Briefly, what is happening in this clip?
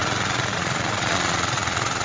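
Engine-driven rice thresher (bolhot) running steadily as bundles of harvested rice stalks are fed into it.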